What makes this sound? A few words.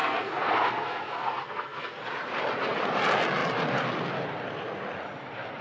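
jet aircraft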